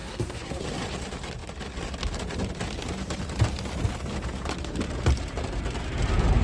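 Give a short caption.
Car driving on a highway, heard from inside the cabin.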